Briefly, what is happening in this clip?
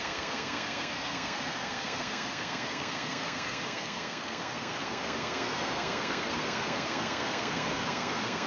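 Waterfalls running.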